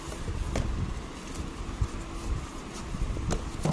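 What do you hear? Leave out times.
Fingers handling and rubbing a cardboard product box, prying at its lid, with a few sharp taps and clicks against the card, over a steady faint hum.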